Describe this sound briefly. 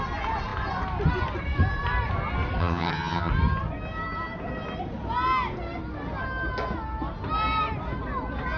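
Several high-pitched voices calling and cheering at a youth softball game, overlapping.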